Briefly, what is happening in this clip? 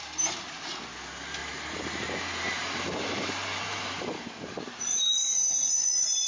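Peterbilt 348 CNG rear-loader garbage truck pulling away.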